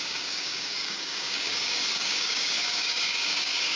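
Hornby model train running along its track: a steady hissing whir of the small electric motor and wheels on the rails, growing louder through the middle as the train comes close.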